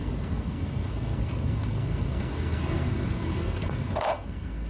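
Steady low background rumble, with one short, loud sharp noise about four seconds in.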